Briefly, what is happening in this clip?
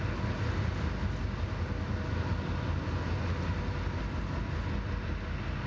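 Ship's engines droning steadily, with wind rumbling on the microphone.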